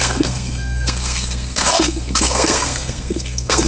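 Metal ladle stirring thick chicken masala in an aluminium kadai: wet squelching and a few short scrapes of the ladle against the pan.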